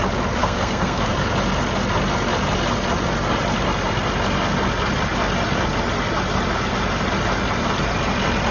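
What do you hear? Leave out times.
An engine idling steadily.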